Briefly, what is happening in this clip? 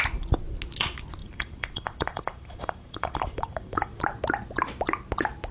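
ASMR mouth sounds made right at the microphone: wet lip and tongue clicks and smacks.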